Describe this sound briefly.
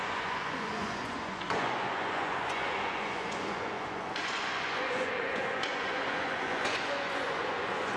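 Ice rink ambience during hockey practice: a steady wash of skates on the ice, several sharp clacks of sticks hitting pucks, and indistinct voices echoing in the arena.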